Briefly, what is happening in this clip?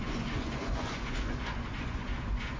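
Restaurant room noise: a steady low rumble.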